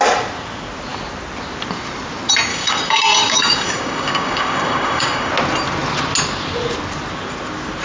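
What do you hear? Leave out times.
Scattered metallic clicks and clinks of a hand tool working the timing-belt tensioner roller on a Lada VAZ 2110's 16-valve engine as the timing belt is tensioned.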